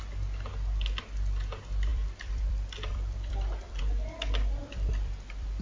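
Computer keyboard keystrokes, a scattered series of clicks as an IP address is typed, over a low electrical hum that swells and fades about once a second.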